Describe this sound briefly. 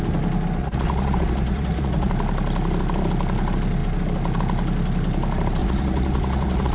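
Sailboat's outboard motor running steadily at idle, a low, even rhythmic engine note.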